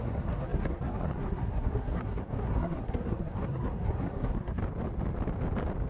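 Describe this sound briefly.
Loud, steady wind buffeting the microphone over the low rumble of a vehicle travelling at highway speed.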